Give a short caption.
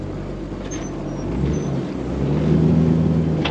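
The boat's outboard motor runs steadily as the boat is powered onto its trailer.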